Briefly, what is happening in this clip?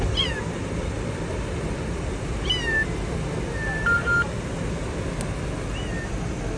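Kitten meowing repeatedly from inside a car's engine compartment, where it is trapped under the hood.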